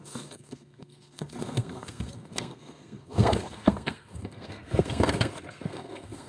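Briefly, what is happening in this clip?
A cat moving about inside a cardboard box: soft scuffing and patter of paws on cardboard and fur rubbing close against the microphone.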